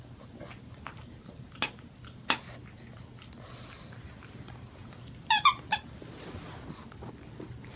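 Short high-pitched squeaks as a papillon puppy and a pug play-wrestle: two single squeaks, then three quick squeaks together about five and a half seconds in.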